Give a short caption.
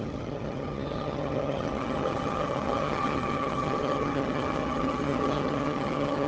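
Diesel-electric locomotive heard from inside the cab at speed: steady rail running noise.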